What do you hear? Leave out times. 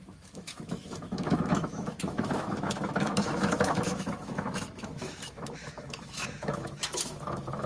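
Oyster knives prying and scraping at raw oyster shells as they are shucked.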